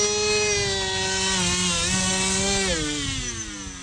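Electric motor and caged air propeller of an RC rescue boat running on the ground, a buzzing whine whose pitch rises and falls with the throttle, sagging to its lowest near the end and then climbing again. The motor runs fine after being submerged, on a battery that is nearly dead.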